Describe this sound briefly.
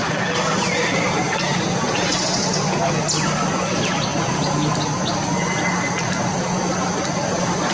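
Outdoor woodland ambience: birds give short high chirps here and there.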